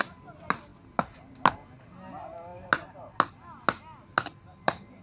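Meat and bone of slaughtered sacrificial cattle being chopped with a blade in steady strokes, about two a second: four chops, a break of about a second, then six more.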